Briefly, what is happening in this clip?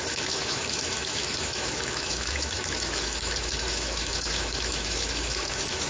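Consul 13 kg top-load washing machine filling: water pours from the inlet into the tub of clothes in a steady stream.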